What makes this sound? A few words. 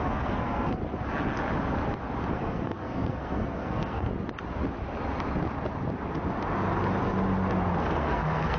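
piling rig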